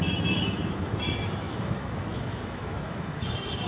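Steady low rumble of a diesel-hauled express train moving away into the distance. Brief high-pitched ringing tones come twice in the first two seconds and again near the end.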